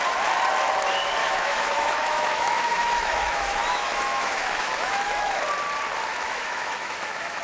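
Audience applauding, with scattered cheers and whoops over the clapping, gradually fading out over the last few seconds.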